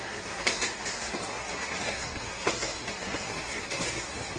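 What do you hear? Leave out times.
Indian Railways passenger train running, heard from on board.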